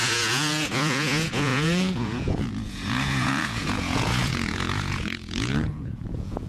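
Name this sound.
motorcycle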